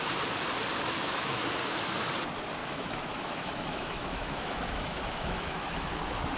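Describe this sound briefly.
Small mountain creek rushing and splashing over rocks in a steady, continuous flow.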